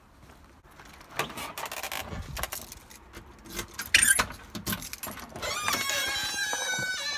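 Keys jangling and rattling in a front-door lock, with a sharp click about three and a half seconds in as the lock turns. Near the end there is a long wavering squeak as the door is pushed open.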